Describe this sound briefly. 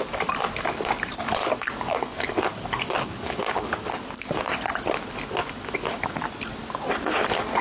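Close-miked mouth sounds of someone chewing and biting wild raspberries, a dense, irregular run of small sharp clicks.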